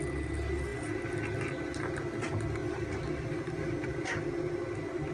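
Thick jaggery golden syrup poured from a pan into a steel bowl, the pour itself barely heard over a steady low hum. There are a few faint ticks and one sharper click about three and a half seconds in.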